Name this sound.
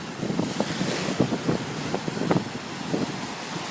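ocean waves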